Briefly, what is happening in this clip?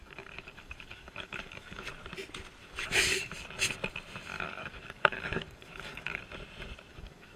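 Close handling noise from hands working fishing tackle: irregular rubbing, scrapes and light clicks.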